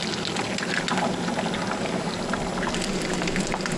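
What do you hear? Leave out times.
Eggs sizzling in hot fat in a frying pan, a steady hiss full of small crackling pops.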